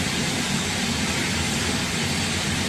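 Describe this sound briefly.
Steady low mechanical hum with a hiss over it, as from a running motor or fan, holding at one level.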